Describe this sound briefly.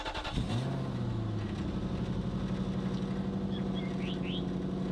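A 2004 Lexus SC430's 4.3-litre V8 starting.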